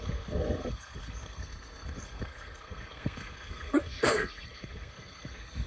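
Nissan Patrol Y61 heard faintly as a low rumble while it drives off along a dirt track. About three and a half seconds in, a short, sharp sound close to the microphone is followed by a brief burst, and this is the loudest thing heard.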